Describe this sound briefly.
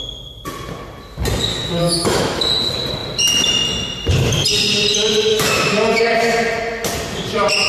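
Badminton rally in a large echoing hall.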